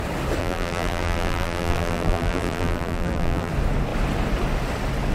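Twin Mercury 450R supercharged V8 outboards on a center-console boat running past, mixed with water rushing off the hull and wind on the microphone. A steady low engine hum comes up about halfway through.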